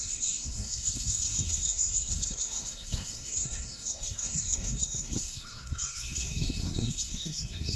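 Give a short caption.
Caged kolibri ninja sunbirds chirping in a fast, unbroken high twitter, with a few short whistled notes mixed in. A low rumble of background noise runs underneath.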